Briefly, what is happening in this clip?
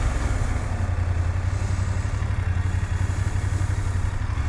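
BMW F750GS parallel-twin motorcycle engine heard from the bike itself.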